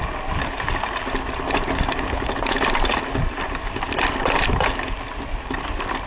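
Raleigh Ascent mountain bike rolling over a rough dirt road: a steady rumble of tyres on dirt, with scattered clicks and a few sharper rattles from the bike over bumps about halfway through.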